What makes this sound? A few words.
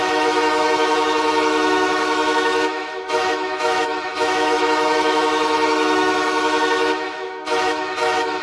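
goal horn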